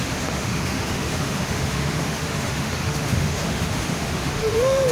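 Rain falling steadily on the open water of a reservoir, an even hiss of drops on the surface. Near the end, a short wavering bird call.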